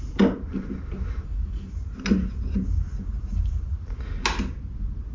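Three light clicks or knocks, about two seconds apart, as a pulley is nudged by hand into position on a drill-press table, over a low steady hum.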